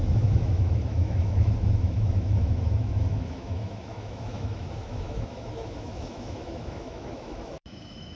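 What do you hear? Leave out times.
Rhaetian Railway narrow-gauge train heard from aboard: a loud low rumble of the carriage running along, with wind noise.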